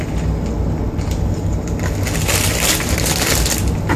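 Plastic sandwich bag crinkling and rustling as raw sausages are handled and put into it, loudest around the middle and again near the end, over a steady low hum.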